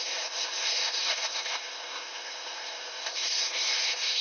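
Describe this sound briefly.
Wood lathe running with a steady hum while a hand-held turning gouge scrapes and cuts the face of a spinning wooden disc, in several bursts of cutting with short pauses.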